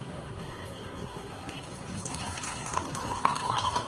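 Whisky being poured from a glass bottle into a tumbler: a faint trickle of liquid that grows louder near the end.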